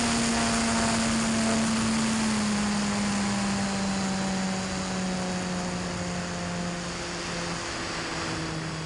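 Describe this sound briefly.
Electric motor and propeller of a Cularis motor glider, heard from a camera on board: a steady hum over loud wind rush.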